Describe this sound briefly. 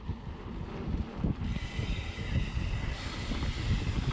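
Mountain bike running fast down dirt singletrack: wind buffeting the microphone over tyres rolling on dirt and leaves.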